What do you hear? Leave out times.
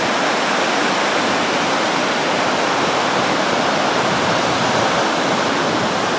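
Stormy sea surf: waves breaking and washing up a sandy beach in a steady, unbroken rush.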